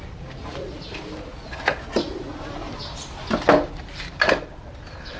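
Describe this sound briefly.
Wooden boards fitted with metal drawer slides being handled and set down on a wooden workbench: a few sharp knocks.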